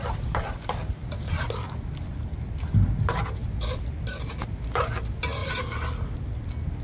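A spoon scraping and knocking around the inside of a cooking pot as a pot of chicken back is stirred, in short irregular strokes.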